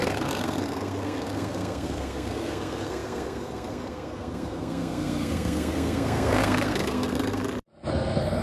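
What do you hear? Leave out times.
MotoGP racing motorcycles' four-cylinder 1000 cc engines running and being revved, the pitch repeatedly rising and falling.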